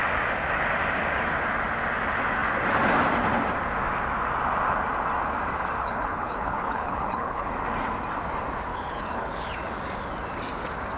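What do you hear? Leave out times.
Steady hiss of distant traffic, slowly easing off, with several runs of faint, quick, high-pitched ticks from a small creature.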